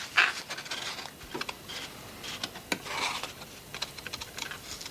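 Light, irregular clicks and short scraping rustles, as of small hard objects being handled.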